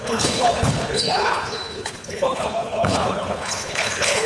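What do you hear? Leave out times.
Players' voices calling out during an indoor basketball game, with a basketball bouncing on the wooden court.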